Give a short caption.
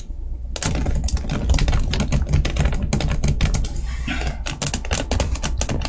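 Fast, irregular clicking, tapping and rattling of hard plastic statue parts being handled and pressed together as a piece is worked into its socket.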